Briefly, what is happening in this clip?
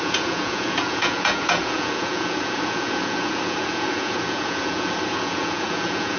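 Minced garlic frying in oil in a pan, a steady sizzle.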